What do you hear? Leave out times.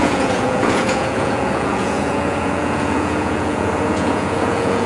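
City bus running under way, heard from inside.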